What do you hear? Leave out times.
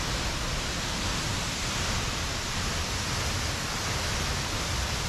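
Waterfall pouring into a rock plunge pool: a loud, steady rush of falling water with no break.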